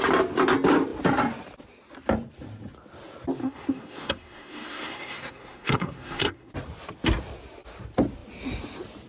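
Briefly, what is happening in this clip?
Metal clanks and clicks of a Coleman propane camp stove being closed up.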